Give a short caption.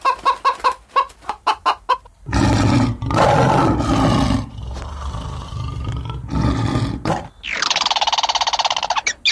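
A run of animal sounds.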